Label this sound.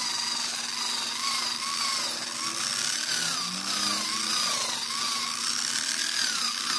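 angle grinder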